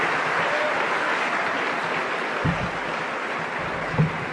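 Audience applauding, the applause slowly dying down, with a few dull thumps near the end.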